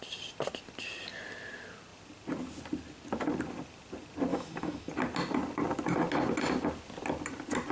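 Small brass padlock being handled in the fingers close to the microphone: scattered clicks and scraping, becoming a busy run of sharp clicks, taps and rubbing about two and a half seconds in.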